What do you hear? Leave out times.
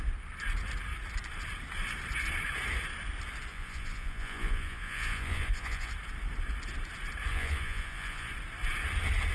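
Snowboard edge scraping and chattering over bumpy, cut-up snow in a continuous hiss that swells and fades with each turn, with wind rumbling on a moving action-camera microphone.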